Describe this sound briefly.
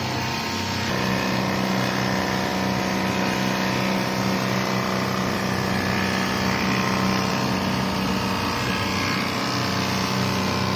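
Richpeace computer-controlled quilting machine running steadily as its gantry-mounted sewing head stitches wavy lines through quilted mattress fabric, a constant mechanical hum.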